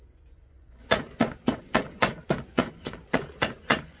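Knife chopping on a cutting board in a steady, quick rhythm of about four strokes a second, starting about a second in.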